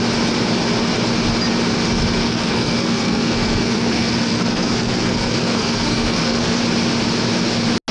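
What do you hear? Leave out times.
Hurricane wind and heavy rain: a steady, dense hiss with a low hum underneath.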